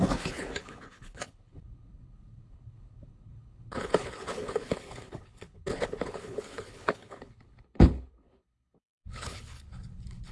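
Crinkle paper shred and packaging rustling and crackling in four bursts as a gift box is unpacked by hand, with a single thud a little past the middle.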